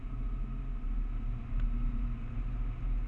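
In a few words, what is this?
car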